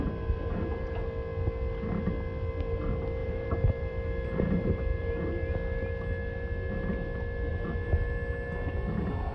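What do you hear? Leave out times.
Electric drive motor of a Sunstream Swiftshield boat-lift canopy running with a steady hum, its pitch rising slightly, as it swings the cover over the boat.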